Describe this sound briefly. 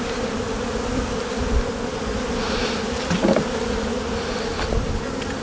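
A honeybee colony in an open hive buzzing as a dense, steady hum.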